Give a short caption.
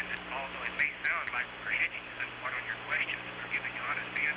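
An astronaut's voice coming over the space-to-ground radio link, thin and narrow-band, with a steady low hum beneath it.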